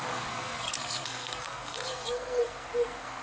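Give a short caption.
Doves cooing.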